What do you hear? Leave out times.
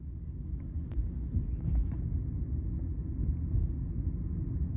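Steady low road and engine rumble inside a moving car's cabin.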